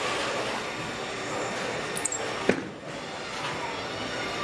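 Bowling alley noise: a steady rumble of bowling balls rolling down the lanes, with one sharp clack of pins about two and a half seconds in.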